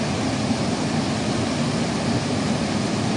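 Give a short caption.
Waterfall cascading over rocks, a steady, unbroken rush of water.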